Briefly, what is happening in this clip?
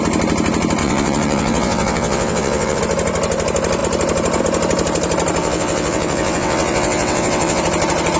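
Engine of a portable borewell drilling rig running steadily under load, with a fast, even chugging pulse as it turns the drill pipe into the ground.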